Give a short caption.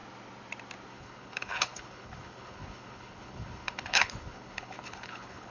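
Relay on a home-made receiver board clicking as a hobby RC transmitter switches a mains light bulb on and off.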